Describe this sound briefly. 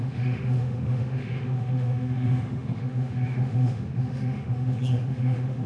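Live improvised space rock drone: a sustained low bass drone with steady held tones above it and faint, pulsing high effect sounds.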